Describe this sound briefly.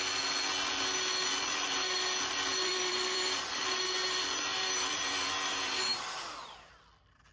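DeWalt 20-volt brushless cordless die grinder running at high speed with a steady whine as it grinds on a metal part.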